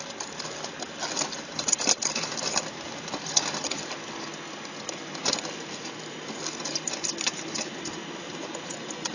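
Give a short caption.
Underwater sound inside a wire crab pot: a steady low mechanical hum, with many sharp clicks and ticks scattered over it from crab shells and legs knocking against each other and the wire.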